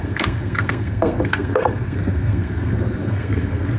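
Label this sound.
pouring water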